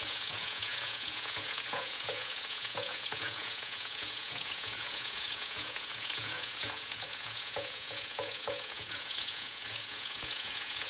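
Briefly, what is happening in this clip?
Lemongrass and garlic sizzling in hot oil in a cast-iron skillet, a steady high hiss, with scattered clicks and scrapes of metal tongs turning them in the pan.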